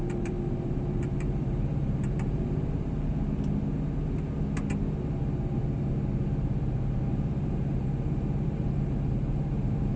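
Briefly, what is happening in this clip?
Combine harvester diesel engine running steadily at high revs, close to its 2000 rpm working speed, with the unloading elevator engaged.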